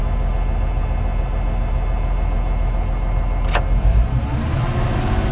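Diesel engine of a heavy construction machine running steadily, heard from inside the operator's cab. A sharp click comes just before four seconds in, after which the engine's low drone grows heavier.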